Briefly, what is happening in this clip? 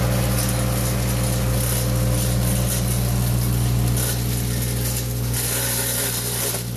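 Avant 423 compact loader's engine running at a steady speed while its hydraulically driven Rinieri multi-disc hedge cutter spins through the hedge. Over the engine runs a continuous crackling hiss with many small snaps as leaves and twigs are cut.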